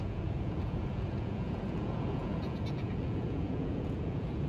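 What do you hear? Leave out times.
Automatic car wash heard from inside the car: cloth brushes sweeping over the windshield and body and water spraying against the glass, a steady rushing and drumming noise.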